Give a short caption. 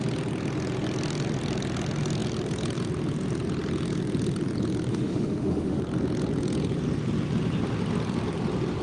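Piston V-12 engines of a Supermarine Spitfire (Rolls-Royce Merlin) and a Messerschmitt Bf 109E (Daimler-Benz DB 601) running at low taxiing power, a steady propeller-driven drone.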